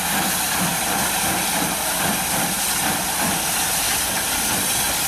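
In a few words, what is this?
steam locomotive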